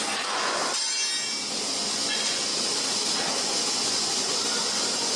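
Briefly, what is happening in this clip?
Automatic circular metal sawing machine running with a steady hiss.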